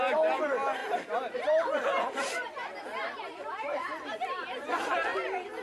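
A group of teenagers chattering, many voices overlapping at once so that no words come through clearly.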